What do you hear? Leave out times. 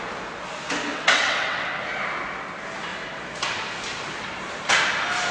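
Ice hockey play in an arena: sharp knocks of puck and sticks against the boards, three loud ones and a few lighter ones, each ringing out in the echoing rink over a steady noisy background.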